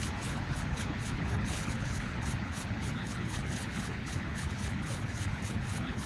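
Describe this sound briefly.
Steady low rumble of wind on the microphone.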